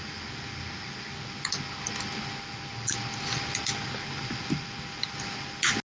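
A few faint, irregular clicks from handling the recording device, the sharpest one right near the end, over a faint steady hum.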